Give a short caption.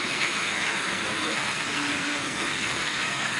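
Steady hiss of background noise.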